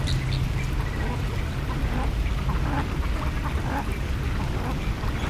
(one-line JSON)
{"title": "Zoo, garden, flamingos", "date": "2008-12-14 15:31:00", "description": "Even in the winter staying flamingos outside by the pool and singig together with ducks.", "latitude": "50.12", "longitude": "14.41", "altitude": "185", "timezone": "Europe/Prague"}